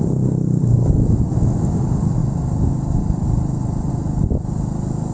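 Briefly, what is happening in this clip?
Honda Win 100 motorcycle's single-cylinder four-stroke engine running steadily under light throttle while riding.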